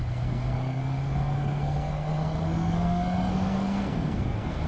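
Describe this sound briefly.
Motorcycle engine under way.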